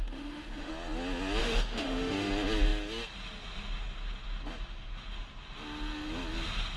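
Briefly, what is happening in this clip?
Dirt bike engine revving up and down again and again as the rider works the throttle and gears along a motocross track, heard from the rider's helmet, with wind buffeting the microphone.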